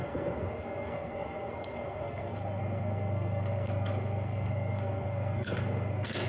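Metal parts of a clamping mandrel clicking as they are fitted together by hand, with a few scattered light clicks and a sharper snap near the end, over a steady low hum.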